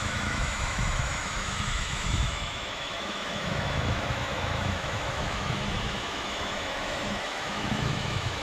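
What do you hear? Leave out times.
Titan electric drill driving a large paddle whisk through mortar in a bucket, its motor running steadily with a high whine.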